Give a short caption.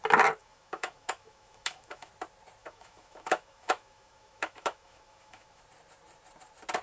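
Screwdriver undoing screws in the plastic base of a mixer grinder: irregular clicks and small knocks of metal on plastic.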